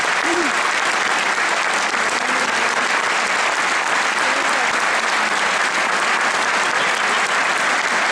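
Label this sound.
applause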